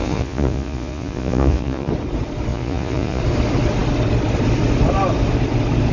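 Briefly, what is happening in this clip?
A FlixBus coach's diesel engine running with a low drone.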